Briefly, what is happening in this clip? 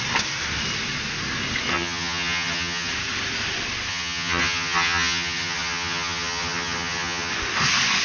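Automatic pallet nailing machine running.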